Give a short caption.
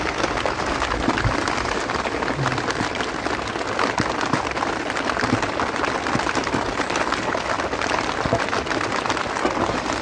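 Steady rain falling.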